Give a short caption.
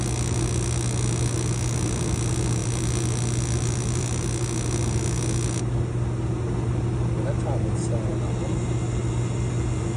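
Mr. Heater Big Maxx MHU50 gas unit heater starting its ignition cycle.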